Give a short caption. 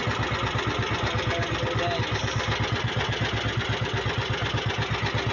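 A small fishing boat's engine running steadily with a rapid, even chugging.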